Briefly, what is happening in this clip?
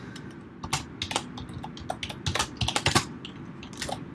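Typing on a computer keyboard.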